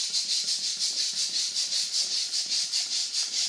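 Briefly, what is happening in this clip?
Hand-held plastic balloon pump being worked back and forth to inflate a latex balloon.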